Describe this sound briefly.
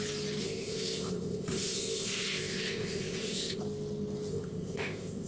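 Silicone spatula gently folding batter in a plastic mixing bowl.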